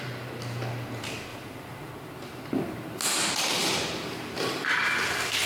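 A handful of sharp plastic clicks and taps as a surface-mounted RJ45 wall outlet is handled and worked on by hand. The loudest click comes a little past the middle, and a few more follow.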